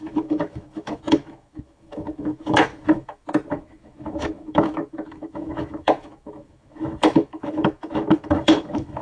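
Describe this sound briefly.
Irregular small clicks, taps and scraping of a screw being worked by hand into a clip nut on the plastic Proton Pack shell and its mounting bracket.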